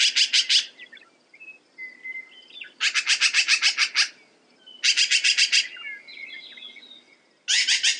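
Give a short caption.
Black-billed magpie chattering.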